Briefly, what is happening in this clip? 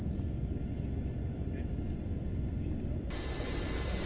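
Lockheed L-1049 Super Constellation's four 18-cylinder Wright radial piston engines running, a steady low drone.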